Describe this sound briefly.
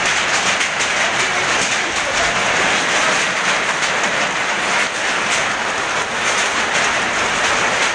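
Heavy hail falling: a dense, steady clatter of hailstones pelting down and striking the ground and things around.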